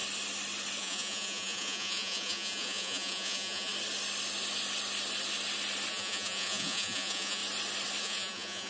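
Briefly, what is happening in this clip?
Handheld hot-air gun blowing steadily.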